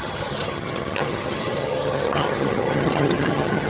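Forklift running as it is driven and steered, a steady motor whine under the noise of the drive, with two sharp clicks, one about a second in and one a little after two seconds.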